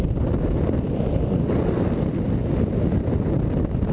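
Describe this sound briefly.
Steady, loud wind rushing over the microphone of a paraglider pilot's camera in flight.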